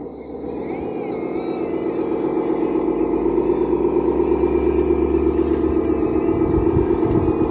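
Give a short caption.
1/14-scale RC Volvo articulated dump truck driving loaded with gravel.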